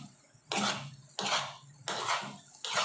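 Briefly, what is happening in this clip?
Metal spoon knocking and scraping against a nonstick frying pan while stirring sautéed chayote and egg.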